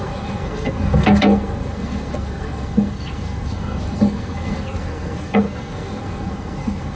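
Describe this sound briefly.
Metal clicks and knocks from a C-clamp being tightened to press a brass bushing through a socket into a leaf-spring eye.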